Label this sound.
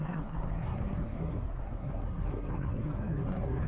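aircraft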